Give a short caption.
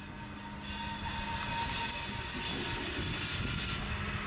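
Bluebird diesel railcar running on curved track.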